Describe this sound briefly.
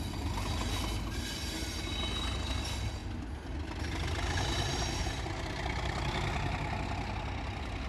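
Freight wagons rumbling past.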